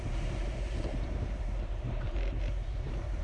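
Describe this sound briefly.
Wind buffeting the microphone: a loud, steady low rumble with a rushing hiss over it.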